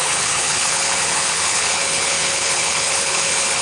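Electric balloon inflator (Prima B322 Lagenda Ultra) blower motor running steadily with a steady whine, filling a balloon through its nozzle in manual mode; it cuts off at the very end.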